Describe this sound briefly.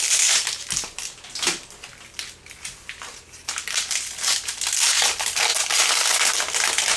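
Foil trading-card pack wrappers crinkling and rustling as card packs are opened and handled, in irregular bursts that come and go.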